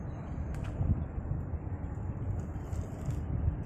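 Low outdoor background noise: a steady rumbling hiss with no clear source, with a faint click under a second in.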